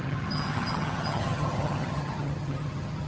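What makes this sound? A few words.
engine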